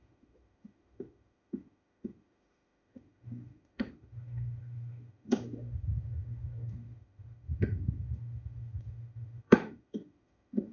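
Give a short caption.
Hand screwdriver driving a screw into a plastic toilet cistern: scattered clicks and knocks of the tool against the plastic.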